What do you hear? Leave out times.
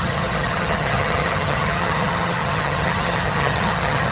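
Diesel freight locomotives passing close by, led by a GE C44-9W with EMD units trailing, their engines running loud and steady.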